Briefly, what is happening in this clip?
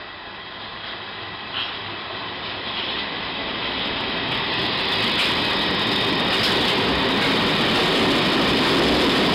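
London Underground A Stock electric train running into the platform and slowing.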